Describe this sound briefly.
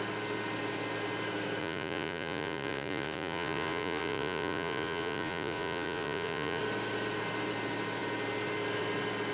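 International Harvester 3788 2+2 tractor's diesel engine running steadily under load while pulling a 13-shank chisel plow, heard from inside the cab. The level stays even throughout, with no change in engine speed.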